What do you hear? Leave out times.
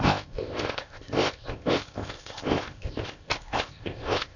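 Close-miked biting and chewing of a brittle slab of stir-fried perilla, flax seeds, pumpkin seeds and dried chilies.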